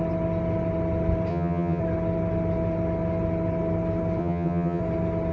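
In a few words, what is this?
bus engine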